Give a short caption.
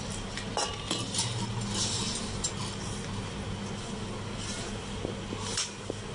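Hands rubbing oil into dry flour in a stainless steel bowl, a steady rustling and scraping.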